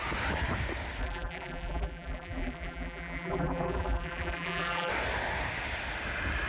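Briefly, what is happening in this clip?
Road traffic passing close by on a narrow road.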